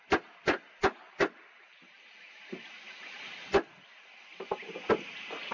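Hammer blows on the log door frame: six quick, even strikes about three a second, then a pause, one harder blow, and a few lighter taps near the end.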